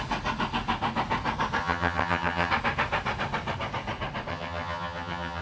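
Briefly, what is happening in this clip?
NZR Ja-class steam locomotive Ja1271 hauling a passenger train.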